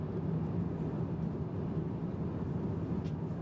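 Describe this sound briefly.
Steady economy-cabin noise of an Airbus A350-900 in cruise: a constant low rumble of airflow and its Rolls-Royce Trent XWB engines, with a few faint clicks.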